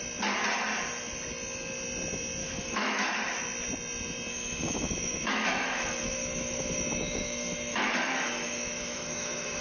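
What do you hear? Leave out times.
Two-post vehicle lift raising an SUV.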